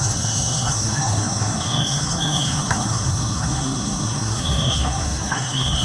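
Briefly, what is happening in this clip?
Turkeys clucking from their roost in the trees.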